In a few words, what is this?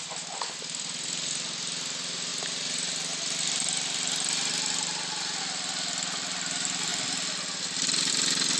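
ATV engine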